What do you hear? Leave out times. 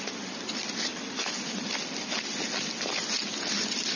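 A machete chopping and scraping into soil and bamboo roots to dig out a shoot: a string of short, sharp strikes at irregular intervals, with dry leaves and twigs rustling.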